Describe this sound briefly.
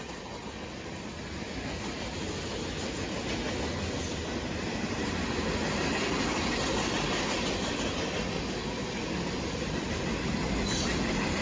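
Cars of a freight train rolling past at speed: a steady rumble of steel wheels on the rail, with clacking over the joints.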